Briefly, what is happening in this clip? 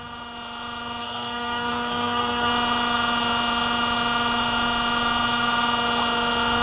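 The Hubsan Spy Hawk FPV plane's electric motor and propeller whining steadily in flight, heard close up from its onboard camera.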